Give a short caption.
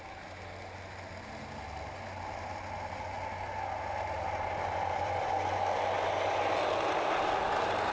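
Ferris O gauge electric model train running on its track.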